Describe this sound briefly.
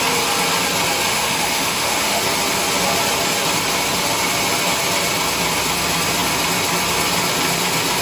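Band sawmill running, its blade sawing lengthwise through a teak log on the carriage with a steady, dense noise.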